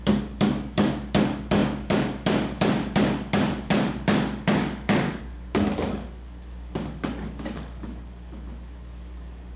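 Hammer driving a tack through canvas into a wooden stretcher bar: about sixteen quick, even blows, roughly three a second, then one harder blow and a few lighter taps before it stops.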